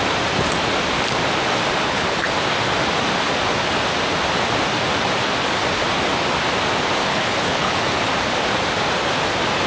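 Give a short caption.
Steady rush of a creek, an even hiss of running water.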